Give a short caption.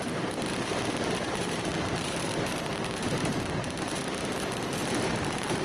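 Mascoli, small iron mortars charged with black powder, firing in a rapid chain of loud bangs so close together that they run into one continuous crackling din.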